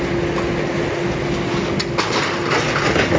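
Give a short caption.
Hydraulic scrap metal baler running: a steady machine hum from its hydraulic power unit, with scattered metallic knocks.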